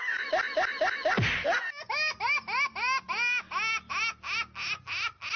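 High-pitched laughter: a long string of short 'ha' syllables, about three a second, each rising and falling in pitch, with a brief noisy burst a little before one and a half seconds in.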